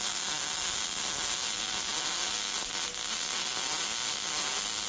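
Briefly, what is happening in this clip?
MIG welder arc burning steadily while tacking brackets onto a 1x2 tube.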